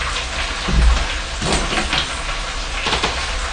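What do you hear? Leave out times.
Oil sizzling steadily in an electric deep fryer, with a few light knocks on a wooden cutting board.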